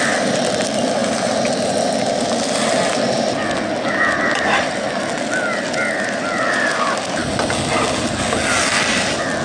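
Sandwiches sizzling in a hot nonstick pan as a steady hiss, with a few light clicks of a metal spatula and knife as they are turned over. A bird calls repeatedly in the background midway through.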